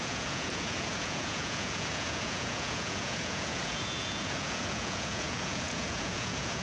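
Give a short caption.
Steady, unbroken rushing of a white-water torrent released through a dam's gates, mixed with falling rain.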